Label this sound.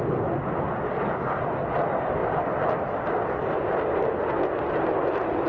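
jet aircraft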